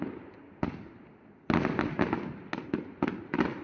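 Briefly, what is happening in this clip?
Aerial fireworks shells bursting one after another, each a sudden bang with a long rolling echo.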